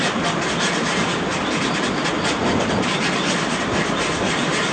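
Small putty knife scraping wood filler into holes in a block of wood: faint, repeated scraping strokes.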